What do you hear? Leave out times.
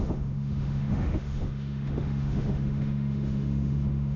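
Steady low hum of a car driving slowly along snowy streets, with tyre and road noise and a few irregular knocks.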